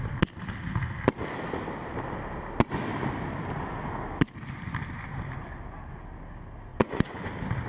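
Aerial firework shells bursting: six sharp bangs at uneven intervals, the last two in quick succession near the end, over a rumbling haze that carries on between them.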